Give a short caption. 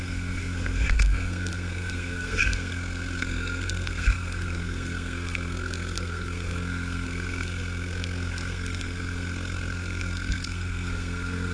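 Yamaha Rhino 700's single-cylinder engine running steadily as the tracked side-by-side drives over snow. A few sharp knocks cut through it.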